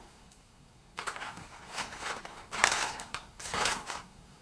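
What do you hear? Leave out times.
Crumpled brown kraft packing paper rustling and crinkling in bursts as it is pulled out of a cardboard box and handled, with quieter pauses in between.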